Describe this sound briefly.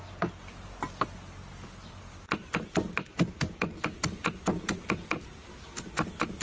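A cleaver chopping garlic cloves on a thick wooden chopping block. A few scattered knocks come first.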